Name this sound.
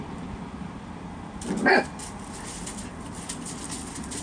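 dog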